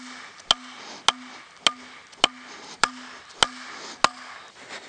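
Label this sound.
saw and hatchet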